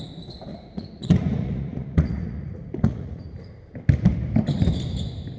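Basketball bouncing on a hardwood gym floor in irregular dribbles, each bounce echoing in the hall. There are high squeaks of sneakers on the floor near the start and again about five seconds in.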